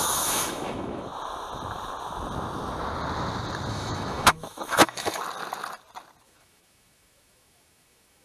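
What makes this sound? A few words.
model rocket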